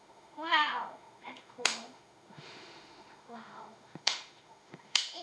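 A young child's high-pitched excited squeal about half a second in and a shorter vocal sound around the middle, with several sharp clicks scattered through, over a faint steady hum.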